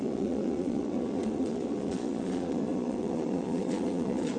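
Forge running with a steady, low rushing noise, and a few light clicks and knocks over it.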